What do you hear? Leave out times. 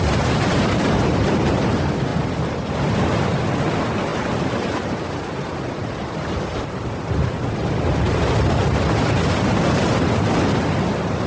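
Ocean surf: waves breaking and washing in with a continuous rushing noise.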